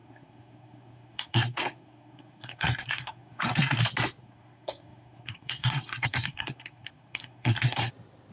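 Computer keyboard typing in about five short bursts of keystrokes with pauses between, starting about one and a half seconds in.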